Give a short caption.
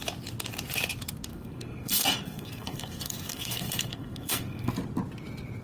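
Handling a steel tape measure and pulling its tape out along a knife blade: scattered clicks and short rattles.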